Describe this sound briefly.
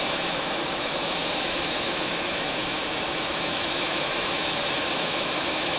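Jet engines of a Boeing 777 airliner running at taxi power: a steady whine with a high tone over an even rushing hiss.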